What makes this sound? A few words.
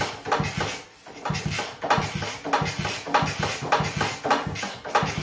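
motorcycle engine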